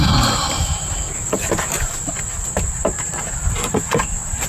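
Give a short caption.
Insects chirring as a steady high-pitched drone, with scattered short knocks and rustles.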